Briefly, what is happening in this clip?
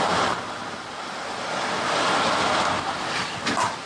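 A car driving along a road: steady road and wind noise that swells and eases.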